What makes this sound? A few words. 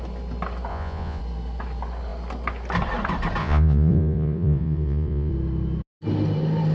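car engine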